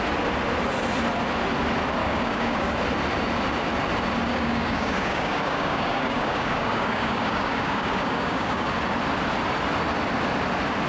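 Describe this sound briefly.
Steady vehicle noise, an even rumbling hiss with a faint low hum, without breaks or distinct events.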